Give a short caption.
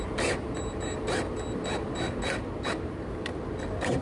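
Handling of a cordless drill driver and treated-wood stair boards: a stream of irregular clicks, taps and scrapes over a steady low hum.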